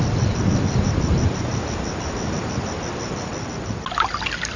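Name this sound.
stream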